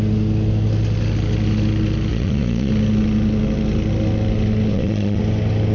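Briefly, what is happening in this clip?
Engine running steadily at one speed: an even hum with a constant pitch that barely changes throughout.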